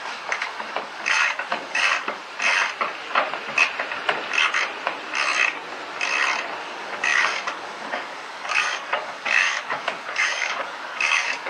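Ratchet wrench being worked back and forth on a bolt in a car's engine bay, its pawl clicking in short spells about once a second.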